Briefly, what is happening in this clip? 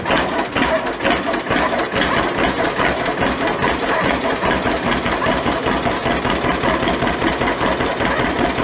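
1954 John Deere 60's two-cylinder gas engine starting and running.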